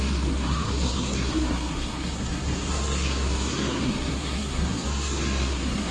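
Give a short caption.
Kart engines running as karts lap the track: a loud, steady engine noise with a heavy low rumble.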